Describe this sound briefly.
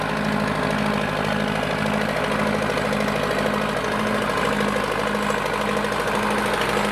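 Belarus tractor's four-cylinder diesel engine running steadily under load as it hauls a loaded trailer along a rutted mud track.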